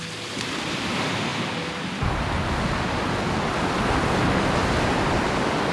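Surf breaking and washing up a sandy beach: a steady rushing wash that grows louder about two seconds in.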